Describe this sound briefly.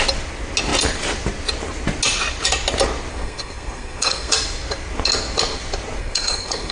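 Hand ratchet clicking in short, irregular runs of sharp metallic ticks as bolts are tightened on a four-wheel-drive adapter housing on a TH350 automatic transmission.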